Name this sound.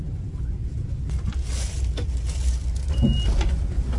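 train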